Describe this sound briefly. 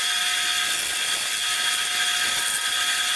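Lathe running with a steady whine while a gouge cuts a spinning cast cholla-skeleton blank, shaving off curls.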